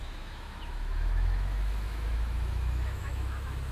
vancouver - e hastings - main street - traffic light signs
sounding traffic lights at busy street downtown in the early afternoon
soundmap international
social ambiences/ listen to the people - in & outdoor nearfield recordings